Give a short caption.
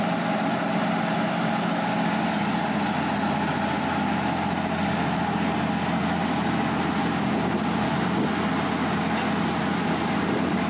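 Truck-mounted water-well drilling rig running while it drills: a loud, steady mechanical drone of engine and drilling, with a faint high whine over it.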